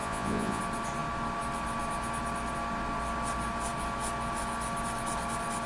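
Pen scratching on paper in runs of quick, short, repeated strokes, as when hatching in shading, over a steady electrical hum.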